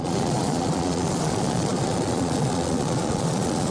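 Hot-air balloon gas burner firing: a loud, steady rush of burning gas, held open to heat the envelope so the balloon does not sink.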